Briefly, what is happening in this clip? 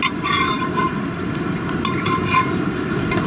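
Metal spatula clinking and scraping against a small steel frying pan while an omelette is turned and folded: scattered sharp clicks and taps.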